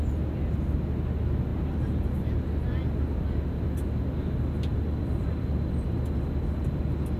in the Ryanair plane
In the Ryanair Boeing plane traveling from Billund to Vilnius...Sennheiser Ambeo smart headset